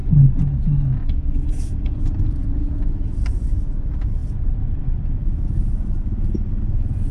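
Car driving through city traffic, heard from inside the cabin: a steady low rumble of engine and tyres.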